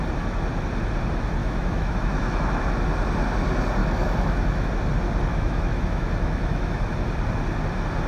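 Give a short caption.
Steady rumble of vehicle traffic on a freeway, with no single event standing out.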